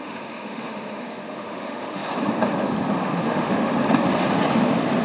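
Ocean surf breaking and washing over lava rocks: a steady rush of water that swells louder about two seconds in.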